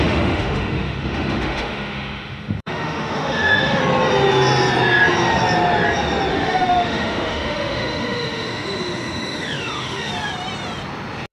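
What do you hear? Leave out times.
Electric city tram approaching and passing on grass-set rails.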